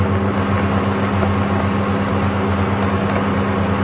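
Wooden spatula stirring stink beans through a thick red curry and milk sauce in a nonstick pan, soft and continuous, over a steady low hum.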